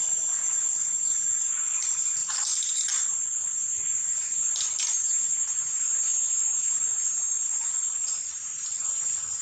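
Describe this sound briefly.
Steady high-pitched insect drone with a few short sharp clicks.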